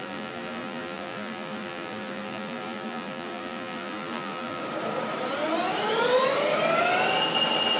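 Bridgeport EZ-Path II CNC lathe spindle starting up from a keypad command, its motor whine rising in pitch for about two seconds and then holding steady as the chuck reaches 1100 RPM. A single click comes near the start over a steady low machine hum.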